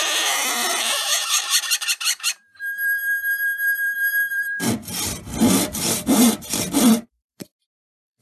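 A short sequence of object sounds: hard rubbing of a rubber object against a ribbed surface, then a glass rim rubbed with a finger so that it rings one steady high tone, then a run of about eight rasping strokes. Near the end, two small plastic clicks from a spice shaker's flip cap.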